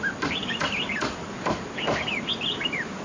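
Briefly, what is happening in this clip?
Birds chirping over a steady high insect drone, with runs of sharp knocks through most of the first two-thirds, from wooden poles being struck while a pole-frame shelter is built.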